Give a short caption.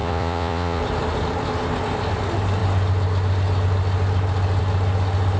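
Antique fire trucks' engines idling, a steady low drone.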